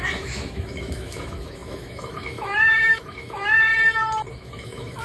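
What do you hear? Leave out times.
Tabby cat meowing repeatedly, about seven short meows spaced irregularly.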